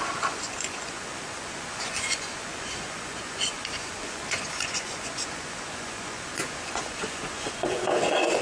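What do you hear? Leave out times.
A small plastic TARDIS model kit handled in the fingers: scattered light clicks and fingers rubbing on plastic.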